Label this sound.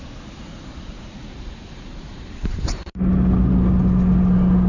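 car interior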